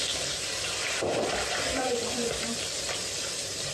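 Khoi fish (climbing perch) frying in hot oil in a wok, a steady sizzle, while a metal spatula scrapes and knocks against the pan as the pieces are turned; the loudest knock comes about a second in.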